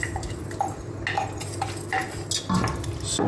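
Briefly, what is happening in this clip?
Wooden spoon stirring rice in water in a stainless-steel pot: a string of light knocks and clicks against the pot's side and bottom.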